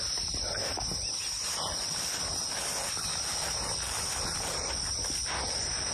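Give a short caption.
Crickets chirring steadily in grassland, a continuous high-pitched hum on two pitches.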